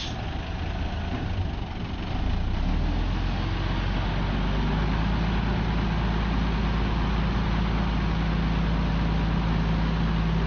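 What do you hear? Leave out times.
Turbocharged 270 hp engine of an Isuzu ten-wheel dump truck labouring as the truck reverses on slippery wet dirt.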